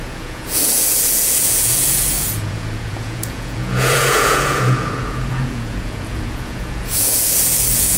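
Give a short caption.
A man breathing slowly and deeply, in through the nose and out through the mouth.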